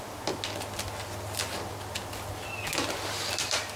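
Tarot cards being handled and shuffled on a wooden table: scattered soft card clicks and taps, with a sharper flurry of clicks about three seconds in, over a faint steady low hum.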